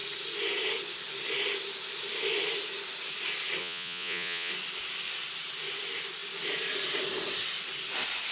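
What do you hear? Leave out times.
Airbrush spraying paint with a steady hiss of air. The spray is deflected off a clothespin to lay down a random stippled speckle.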